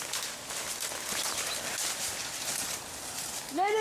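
Twigs snapping and leaves rustling in irregular sharp cracks as someone pushes through undergrowth. Near the end, a voice calls out once in a long rising-then-falling shout.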